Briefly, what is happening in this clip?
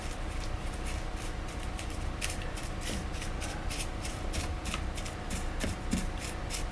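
Paintbrush stroking and dabbing paint onto a sculpted model tree close to the microphone.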